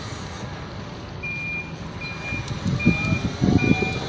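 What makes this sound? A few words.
backup alarm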